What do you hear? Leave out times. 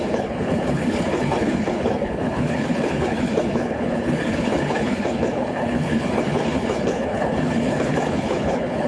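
InterCity 225 train's Mk4 coaches rolling past close by on curved track.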